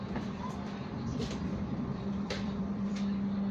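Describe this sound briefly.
Inside an executive-class passenger car of a train on the move: steady running noise under a constant low hum.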